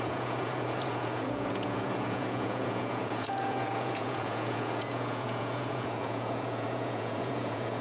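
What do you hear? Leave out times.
Onion salt koji bubbling thickly in a pot, soft pops and squelches over a steady low hum.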